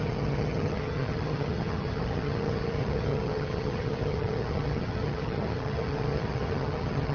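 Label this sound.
ambient noise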